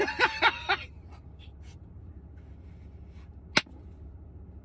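A man laughing hard: a voiced burst of laughter in the first second, then breathy, nearly silent laughter, with a single sharp click about four seconds in, over a low steady hum.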